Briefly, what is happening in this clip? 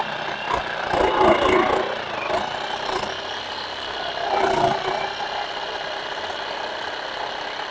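Cordless brushless reciprocating saw running with a steady motor whine as its blade saws through wood.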